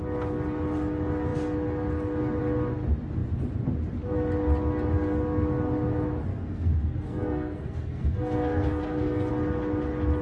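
Train horn sounding a chord of two main notes in four blasts, long, long, short, long, over the steady rumble of the train running at speed.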